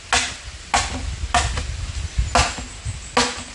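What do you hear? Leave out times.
Machete chopping into a green bamboo pole.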